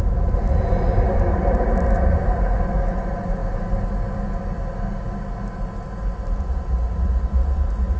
study of abandoned railway bridge over the highway. contact microphones on the rails and electromagnetic antenna Priezor for the electro field